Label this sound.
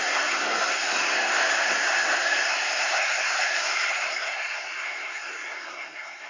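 hair dryer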